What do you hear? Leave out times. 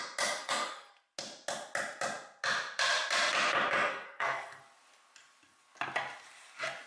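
Metal hand scraper scraping across the face of a bent plywood chair panel in quick, irregular strokes with short pauses between bursts, taking off old wood and glue remnants.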